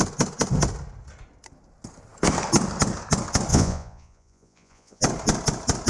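Automatic gunfire in bursts of rapid, evenly spaced shots, about six or seven a second. The bursts are broken by pauses of a second or so: one ends just over half a second in, another runs through the middle, and a third starts near the end.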